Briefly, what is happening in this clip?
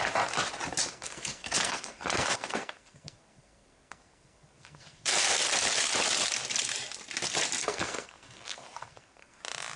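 Paper takeaway bag and aluminium foil wrapping rustling and crinkling in irregular bursts as delivered food containers are unpacked by hand.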